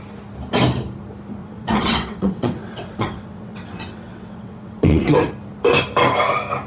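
Dishes clattering and clinking as they are handled at a dishwasher, in a run of separate knocks, the loudest about five seconds in.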